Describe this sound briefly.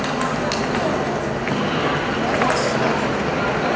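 Indistinct chatter of many voices around an ice rink, with scattered short, sharp clicks and knocks.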